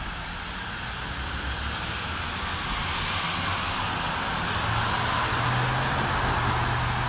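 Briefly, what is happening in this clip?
A vehicle running.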